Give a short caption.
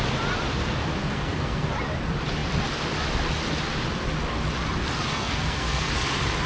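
Sea waves washing onto the rocky shore and beach below, heard as a steady rushing.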